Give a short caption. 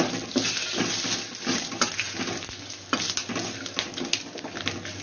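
Whole spices (bay leaves, dried red chillies and nigella seeds) sizzling in hot oil in a wok (kadai), with a metal spatula scraping and clicking against the pan as they are stirred. The spices are being fried as a tempering (phoron).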